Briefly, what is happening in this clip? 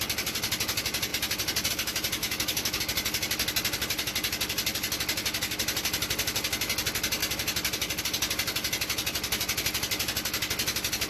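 Engine of a motorized wooden passenger boat running steadily under way, a rapid, even chugging that does not change.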